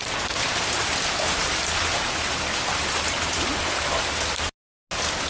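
Steady rain falling on standing floodwater, an even hiss with a few sharp drop ticks. The sound cuts out completely twice near the end.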